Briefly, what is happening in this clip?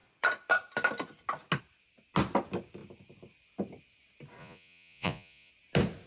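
A hatchet chopping and splitting a wooden log round into kindling sticks: single sharp knocks at uneven intervals.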